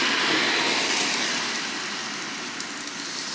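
Sous-vide pork tenderloin sizzling as it sears on the hot grill plate of a Ninja indoor grill. The sizzle is loudest at first and slowly dies down.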